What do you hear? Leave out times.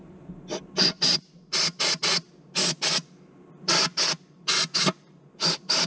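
Compressed-air blow gun with a long nozzle blowing out the mini excavator's swing motor mounting bore.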